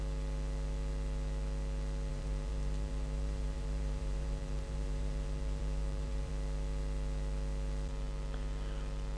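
Steady electrical mains hum with a faint hiss underneath.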